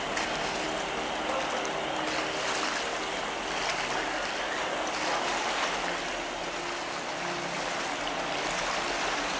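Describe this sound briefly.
Car ferry Wight Sun passing close by: a steady rush of water churned along its hull and wake, with the low hum of its engines underneath.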